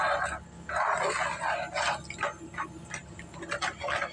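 Cornflour tipped from a glass bowl into batter in a frying pan, then a spatula stirring it fast, scraping and ticking against the pan a few times a second.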